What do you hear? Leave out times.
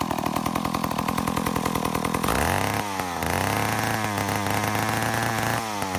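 Old two-stroke chainsaws running. The first is quieter, its engine note falling.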